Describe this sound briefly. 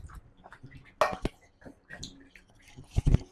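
Eating by hand: rice and curry being mixed and squeezed on plates by fingers, with chewing and a few sharp knocks and clinks of dishes.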